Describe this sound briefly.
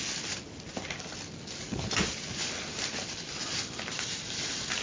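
Plastic food wrapping and bags crinkling and rustling as they are handled and pulled open.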